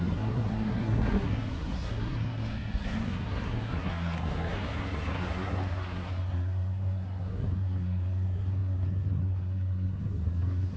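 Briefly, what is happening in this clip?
Mercury 60 outboard motor running steadily, driving a small aluminium boat through rough water.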